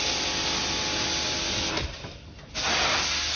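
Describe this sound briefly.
Handheld hose spray nozzle spraying water onto a car being washed, in two long, steady hissing bursts with a short pause between them.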